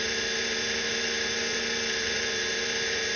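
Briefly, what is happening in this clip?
Steady electric hum of a small motor running, a constant whine that holds its pitch throughout.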